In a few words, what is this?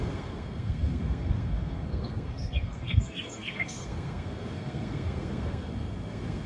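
sea waves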